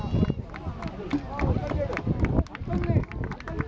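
People talking in the background, several voices, over a low rumbling noise. A brief high whistle-like tone sounds at the very start.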